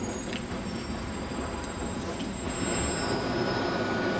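London Underground train running, a steady rumble with thin, high wheel squeals over it. It grows a little louder about three seconds in.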